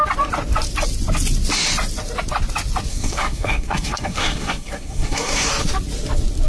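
Domestic hens clucking, with a drawn-out call near the start and another near the end, over scattered light clicks.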